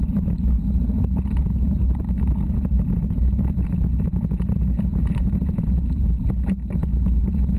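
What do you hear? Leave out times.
Loud, steady low rumble of wind buffeting the microphone and a mountain bike rolling and rattling over a dirt and gravel desert trail.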